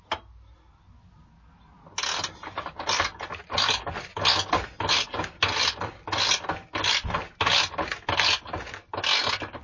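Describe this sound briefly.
Replacement spare tire carrier hoist on a Land Rover LR4/LR3 being cranked to wind its cable and raise the spare wheel, making fast repeated ratcheting clicks. The clicking comes in two spells.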